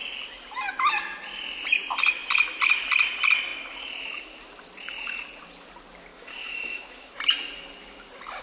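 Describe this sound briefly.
Wild parrots calling in bouts of rapid, repeated notes.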